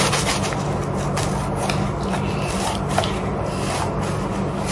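Homemade slime being stretched and squished by hand, giving faint, quick sticky crackles, over a steady low hum.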